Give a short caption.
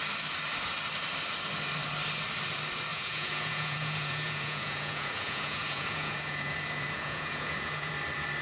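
Airbus A321-232's IAE V2500 turbofan engines running at taxi power as the jet backtracks along the runway: a steady whine over a rushing hum, growing louder as it draws nearer.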